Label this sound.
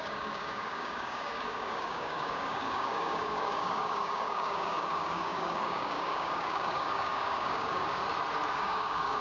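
model train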